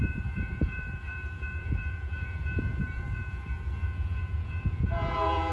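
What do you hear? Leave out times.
Diesel locomotive air horn sounding four blasts while the locomotive is still out of sight.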